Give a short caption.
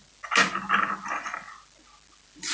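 Plastic Lego bricks clicking and knocking as small pieces are handled and pressed together on a wooden table: irregular sharp clicks, with softer rustling of parts between them.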